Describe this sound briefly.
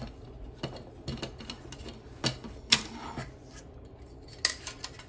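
Plastic embroidery hoop being taken apart: a few sharp clacks and knocks of the hoop rings.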